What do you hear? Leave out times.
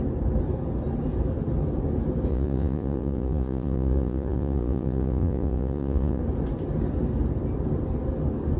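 A steady low rumble, with a few faint scratches of a plastic fine-tooth comb raking across a scalp through short, tightly curled hair.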